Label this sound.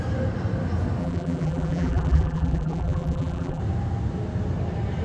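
sound system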